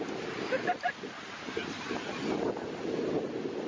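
Strong wind buffeting the camera microphone: a loud, gusting rumble.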